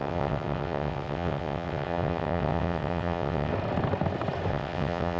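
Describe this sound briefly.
Yamaha G2 golf cart's single-cylinder four-stroke engine running under load as the cart is driven over rough grass and gravel, with a dense, rapid rattle.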